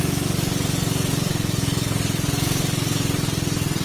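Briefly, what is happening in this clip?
Small boat engine running steadily at one even speed, a low, unchanging hum.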